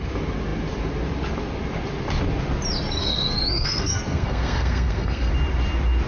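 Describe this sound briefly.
Outdoor town ambience.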